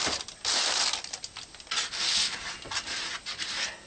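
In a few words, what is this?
plastic bag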